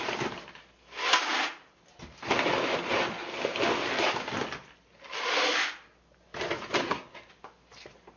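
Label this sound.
pellets pouring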